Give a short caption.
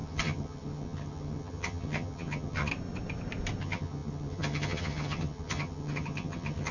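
Typing on a computer keyboard, in three runs of rapid key clicks with scattered single keystrokes between them.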